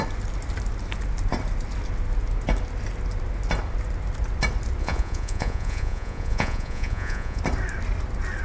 Moskau, kirgisiche Eishacker im Februar
Moscow, Russia